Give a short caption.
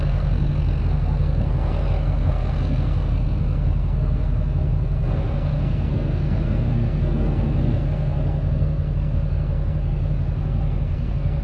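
A 2006 single-cab LBZ Duramax 6.6-litre V8 turbo-diesel pickup, straight-piped through a 5-inch exhaust, idling steadily with a deep, even exhaust note.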